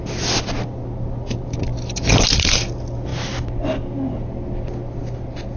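Handling noise: a few short rustles and light clicks, with one louder rustle about two and a half seconds in.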